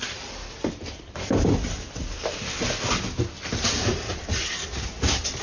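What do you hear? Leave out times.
Cardboard boxes being handled: scattered knocks and rustling.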